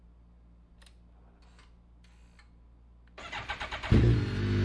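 2011 BMW K1300S inline-four engine being started: after a few faint clicks, the electric starter cranks briefly about three seconds in, and the engine catches and runs loudly about half a second later.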